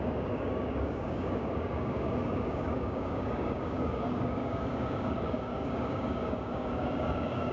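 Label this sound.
metro train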